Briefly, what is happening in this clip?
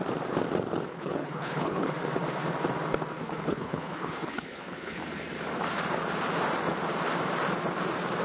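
Motorcycle engine running at a steady cruising speed with a low hum, under heavy wind buffeting on the bike-mounted camera's microphone.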